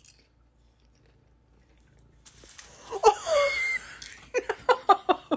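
Rustling from about two seconds in, then a woman's startled cry about three seconds in, followed by fast, repeated bursts of laughter.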